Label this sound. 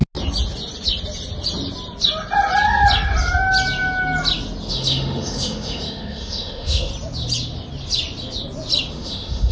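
rooster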